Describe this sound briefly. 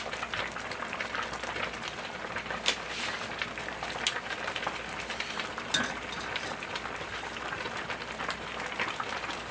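Large stockpots of pork-bone and radish-greens stew boiling on the stove: a steady bubbling hiss with scattered sharper pops.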